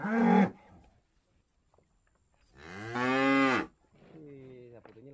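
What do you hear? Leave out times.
Cattle mooing repeatedly.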